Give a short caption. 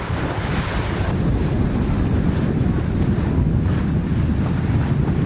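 Wind buffeting the microphone over the rush of water and wake alongside a moving sailing yacht.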